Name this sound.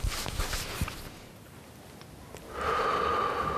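breath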